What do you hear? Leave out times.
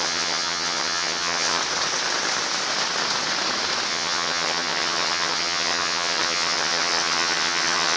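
Steady, even rain-like hiss with no changes or distinct events.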